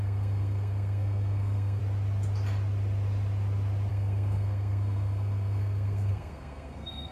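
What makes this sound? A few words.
microwave oven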